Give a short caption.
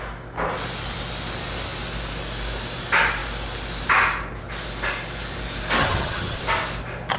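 Aerosol cooking spray hissing steadily over a loaf pan in two long sprays.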